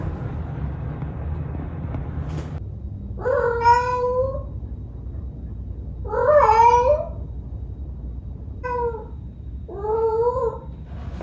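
Young female tabby cat in heat calling: four drawn-out meows, the second the loudest and the third short. This is the insistent calling of a queen in oestrus, at the peak of her first heat.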